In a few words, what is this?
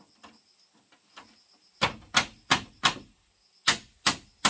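hammer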